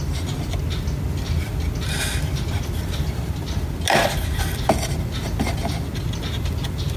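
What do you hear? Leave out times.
A hand tool clicking and scraping against a cuckoo clock's drive chain and brass movement while working a tight chain link loose: scattered sharp metal clicks.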